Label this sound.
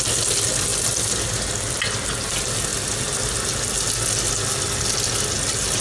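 frying oil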